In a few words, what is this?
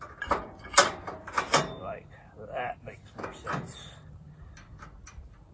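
bolts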